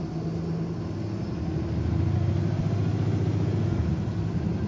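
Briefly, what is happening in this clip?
Diesel drivetrain of a 2009 NABI 416.15 transit bus, a Caterpillar C13 ACERT engine driving through a ZF Ecomat 6HP594C automatic, running under way.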